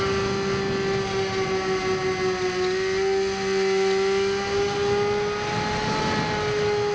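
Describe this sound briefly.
Electric motor and propeller of a Firebird Stratos RC plane, heard from the plane's onboard camera, whining steadily over the rush of passing air.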